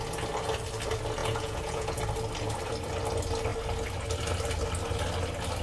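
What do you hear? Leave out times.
Kitchen sink faucet running steadily, water splashing into the sink while hair is rinsed under it, with a faint tone slowly rising in pitch.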